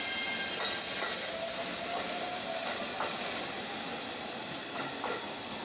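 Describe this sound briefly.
JR Shikoku 7200 series electric train standing at a station platform, giving a steady hiss that slowly fades.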